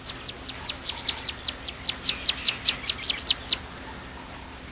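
A bird calling a rapid series of short, high chirps, about five a second, growing louder, then stopping about three quarters of the way through.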